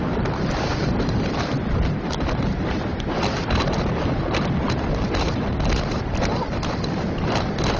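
Wind rushing and buffeting over the microphone of a bicycle coasting fast down a steep highway grade, a steady rush that swells and dips in gusts.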